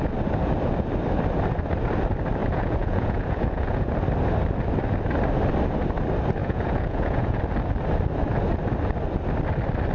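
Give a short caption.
Skeeter bass boat running at speed across open water: a loud, steady rush of wind over the microphone, with the boat's motor and the water underneath.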